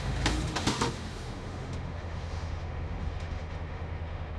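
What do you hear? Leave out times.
Heavy diesel engine of a Cat 988 wheel loader revving up and down repeatedly under load while lifting a Cat D9H dozer, with occasional sharp metal clanks.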